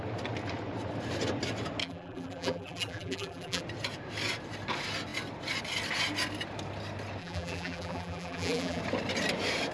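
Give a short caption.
Irregular scraping and rubbing strokes with sharp clicks and knocks, from hand work at a zero-turn mower's cutting deck and blades.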